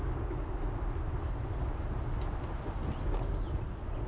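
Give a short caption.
Wind rushing over the microphone while riding a bicycle, with the steady rumble of the tyres rolling across the bridge deck and scattered sharp clicks.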